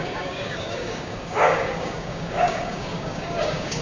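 Bangladesh Railway passenger coaches rolling slowly past, a steady rumble under the voices of people nearby. Two short loud cries rise above it about one and a half and two and a half seconds in, with a weaker one near the end.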